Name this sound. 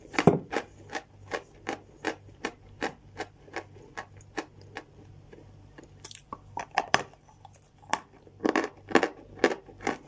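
chewing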